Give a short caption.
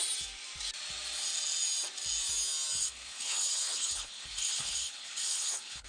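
Handheld angle grinder cutting through the steel of a tractor disc-plough blade, a harsh, continuous grinding rasp.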